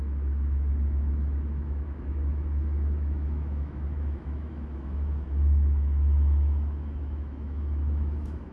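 Low, uneven rumble that swells and fades, loudest about five and a half seconds in, with a few faint clicks near the end.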